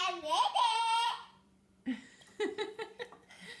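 A young child's laughter: a high-pitched laughing squeal for about the first second and a half, then after a short pause a run of short, choppy giggles.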